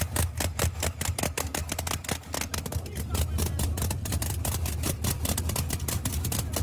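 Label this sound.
race car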